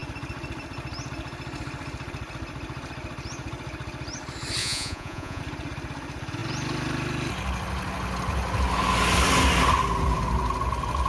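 Motor vehicle engines: a low, steady engine rumble, then from about the middle a vehicle drawing near and growing louder, loudest just before the end. A short hiss about five seconds in, and faint short chirps about once a second in the first half.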